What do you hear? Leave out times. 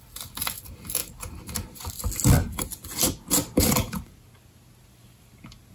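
Irregular clicks and knocks of food being handled: a mustard squeeze bottle and a fork scooping sauerkraut from a plastic jar.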